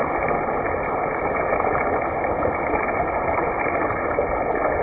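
Battered pieces of thresher shark deep-frying in hot oil in a pan, the oil sizzling with a steady, dense crackle.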